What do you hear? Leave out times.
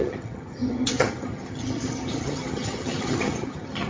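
Plastic casing panel of a portable air conditioner being pried off by hand, its snap clips letting go with sharp clicks.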